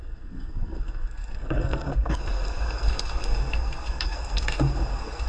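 Underwater water noise picked up through a camera housing as a spearfisher swims up with a speared sea bass: a steady low rumble and wash, louder from about one and a half seconds in, with a few sharp clicks and knocks of gear.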